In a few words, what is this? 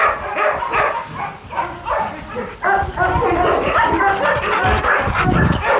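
dog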